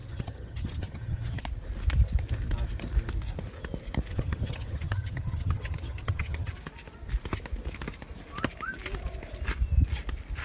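Footsteps on a dirt footpath: irregular scuffs and soft clicks of walking, with a faint steady high-pitched tone in the background.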